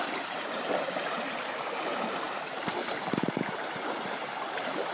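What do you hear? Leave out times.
A shallow river running steadily over rocks and small rapids.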